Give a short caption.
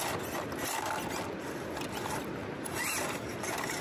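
WPL C24 1/16-scale RC crawler pickup driving: its small electric motor and gearbox whir in short, uneven bursts of throttle.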